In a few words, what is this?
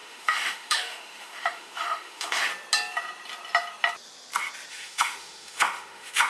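dishes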